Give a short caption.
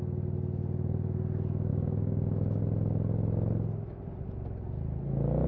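2022 Indian Challenger V-twin running through a Dr Jekill & Mr Hyde exhaust while riding.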